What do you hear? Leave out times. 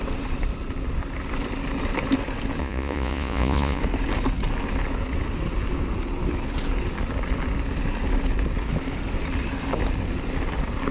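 Hardtail mountain bike riding, recorded on a handlebar GoPro in a foam wind case.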